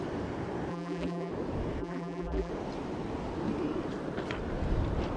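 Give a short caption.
Steady rush of flowing river water close to the microphone.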